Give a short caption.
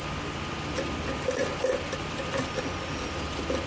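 Lock pick working the pin stacks of a Schlage key-in-knob cylinder under tension: a dozen or so sharp, irregular small metallic clicks as pins are lifted and set.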